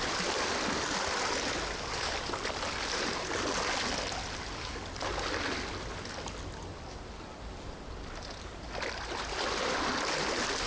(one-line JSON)
{"title": "岐頭村, Baisha Township - Waves and tides", "date": "2014-10-22 11:22:00", "description": "Sound of the waves, Small beach, Tide\nZoom H6 +Rode NT4", "latitude": "23.65", "longitude": "119.61", "altitude": "3", "timezone": "Asia/Taipei"}